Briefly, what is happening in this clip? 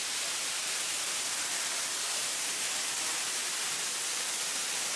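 Man-made waterfall's curtain of water falling and splashing close by.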